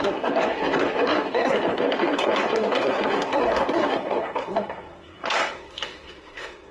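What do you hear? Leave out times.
Short 10 mm wrench tightening M6 nuts on a battery contactor mount: a quick, uneven run of metal clicks.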